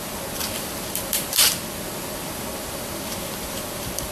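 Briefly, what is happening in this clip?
Pages of a small, thick paperback photobook being thumbed and flipped by hand: a few short, crisp paper flicks and snaps.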